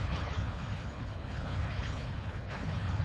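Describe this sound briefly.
Double-stack intermodal freight cars rolling past at a distance: a steady low rumble of wheels on rail.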